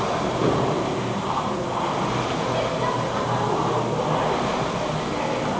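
Concept2 air rowing machine's fan flywheel whooshing steadily under hard rowing, swelling with each stroke.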